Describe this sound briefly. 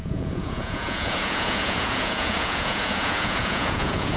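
Keikyu electric commuter trains passing a level crossing at speed, wheels clattering over the rail joints.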